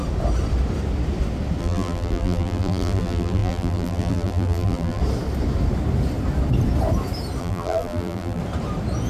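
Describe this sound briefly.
Boardwalk tram running steadily, a continuous low rumble from its motor and wheels rolling over the wooden boardwalk planks.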